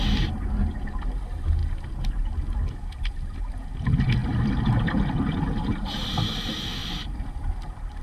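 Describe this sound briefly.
Scuba diver breathing through a regulator underwater.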